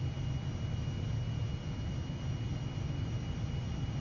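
Steady low rumble of airflow and jet engines inside an Airbus airliner's cockpit on final approach, with a faint steady high whine above it.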